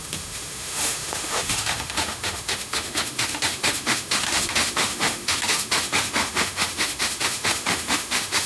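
A 2-inch paintbrush tapping and scrubbing paint onto a stretched canvas, a quick even run of about four strokes a second that starts about a second in and grows louder.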